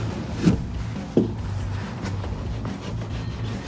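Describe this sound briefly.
A towel-wrapped plastic body panel removal tool rubbing and knocking against a Dodge Challenger's plastic rear spoiler and trunk lid as it is wobbled to loosen the spoiler's double-sided tape.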